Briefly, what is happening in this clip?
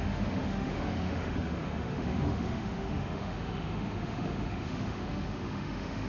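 Inside a Scania K230UB city bus under way: the rear-mounted five-cylinder diesel engine and drivetrain running with steady road and tyre noise.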